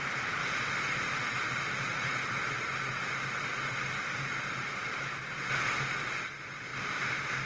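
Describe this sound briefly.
Wind rush and road noise from a classic Oldsmobile Cutlass driving, picked up by a hood-mounted camera, fading gradually away.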